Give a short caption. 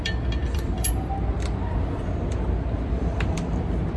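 Scattered light metallic clinks of small steel parts being handled.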